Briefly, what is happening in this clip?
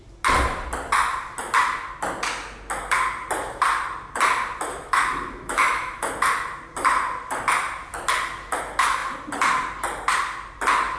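Table tennis ball clicking back and forth in a long unbroken rally.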